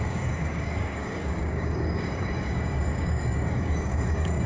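Interior noise of a Class 360 electric multiple unit under way: a steady low rumble with a faint, steady high whine.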